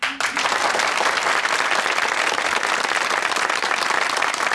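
Studio audience applauding: a steady mass of many hands clapping.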